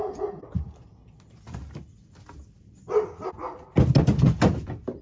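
A dog barks twice, then split arbutus firewood clatters as pieces are tossed off the truck's load, a quick run of hard wooden knocks for about a second and a half near the end.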